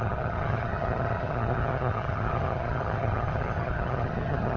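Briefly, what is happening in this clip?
Engine and hydraulics of a Kellfri towable backhoe running steadily under digging work, heard from inside its cab, with an even low engine hum and higher running tones that hardly change.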